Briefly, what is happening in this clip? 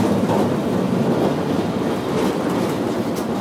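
Running sound of a Tosa Electric Railway 700-series tram with nose-suspended (tsurikake) traction motors.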